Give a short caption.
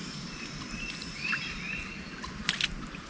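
Rose-breasted grosbeaks bathing in a bird bath.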